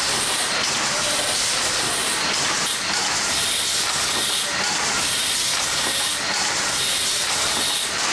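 Triple-expansion steam pumping engine running: a loud, steady hiss of steam mixed with a dense clatter of its moving parts.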